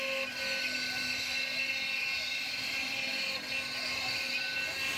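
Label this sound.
CNC router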